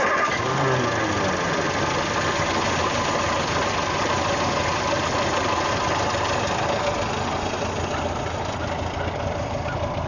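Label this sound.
car engine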